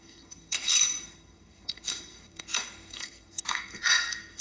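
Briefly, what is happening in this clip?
Yellow store-bought slime being pulled from its container and pressed and stretched by hand: a string of sharp sticky pops and crackles, about six in all.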